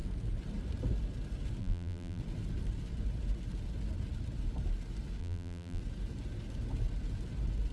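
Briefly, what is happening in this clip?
Vehicle driving on a highway: a steady, low road and engine rumble that holds an even level throughout.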